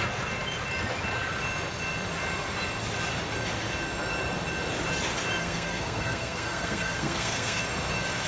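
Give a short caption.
Freight train of covered hopper cars rolling past: a steady rumble and clatter of steel wheels on the rails.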